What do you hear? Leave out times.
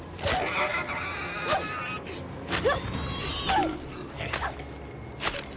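Episode soundtrack of a wild boar being stabbed to death: short rising squeals and grunts from the boar, over repeated sharp stabbing and whacking impacts.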